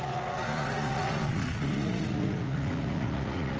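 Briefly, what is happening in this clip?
Mud truck engines revving hard, their pitch climbing and falling again and again as the trucks power through a mud pit, with sudden changes where the footage is cut.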